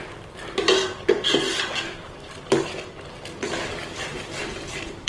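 A spoon stirring thick cooked split peas in a stainless steel stockpot, scraping and clinking irregularly against the pot's sides and bottom.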